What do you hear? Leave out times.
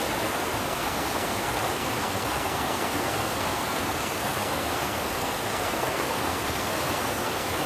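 Mountain stream cascading over boulders: a steady rush of water, even and unbroken throughout.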